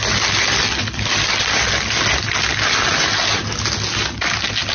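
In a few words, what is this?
plastic bag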